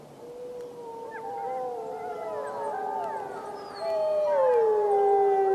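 Several wolves howling together: long, steady howls overlapped by wavering, warbling higher voices from about a second in. About four seconds in, a louder howl starts and slides down in pitch.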